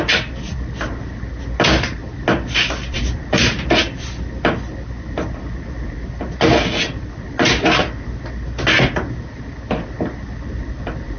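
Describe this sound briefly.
A kitten's paws and claws batting and scratching at the side of a cardboard box: irregular taps and scrapes in clusters, with short pauses between bouts.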